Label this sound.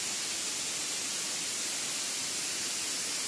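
waterfall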